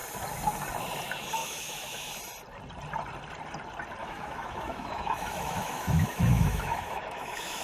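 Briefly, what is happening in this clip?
Scuba diver breathing through a regulator underwater.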